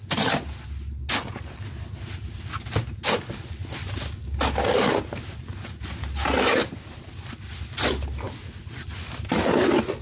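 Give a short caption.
A hoe chopping and scraping through sand-and-cement mortar mix in a steel wheelbarrow, with the blade grating against the metal pan.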